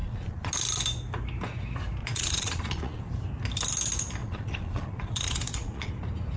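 Socket ratchet clicking in four short runs about a second and a half apart as its handle is swung back between strokes, tightening a Toyota Tacoma's oil filter housing until it starts to seat.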